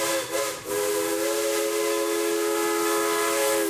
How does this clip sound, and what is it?
Steam Train at Crossing
New Hope & Ivyland Railroad 40 approaches a crossing blowing its whistle and ringing its bell.
steam-locomotive, trains, steam-train